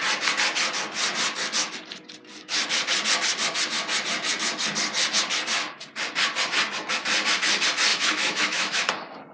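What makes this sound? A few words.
sandpaper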